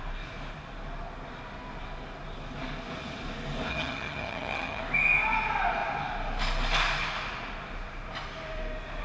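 Ice hockey rink during play: skates scraping and carving the ice over the steady hum of the arena. A short, loud high-pitched sound comes about halfway through, then two sharp cracks a second or so later as play crowds the net.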